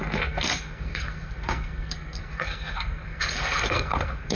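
Irregular light clicks, taps and rustles of hands handling a paper card and satin ribbon on a tabletop, with a few sharper taps.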